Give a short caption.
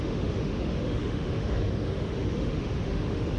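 Steady low rushing noise of wind buffeting the microphone, with faint outdoor ambience beneath it.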